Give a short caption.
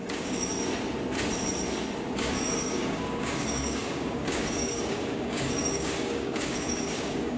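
Cable tray punching machine perforating sheet steel.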